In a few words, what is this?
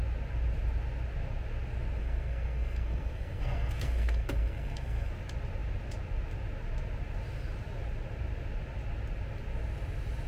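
rumble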